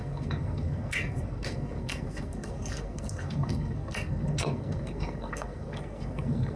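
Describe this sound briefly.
A person chewing bites of soft pretzel with the mouth close to the microphone: faint chewing with scattered small mouth clicks.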